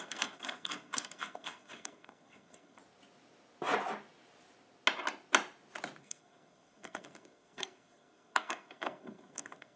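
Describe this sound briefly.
Clicking and rattling of a leather-wrapped seat-belt buckle and its metal anchor being handled and fitted to a car seat, in several bursts of quick clicks with short gaps between.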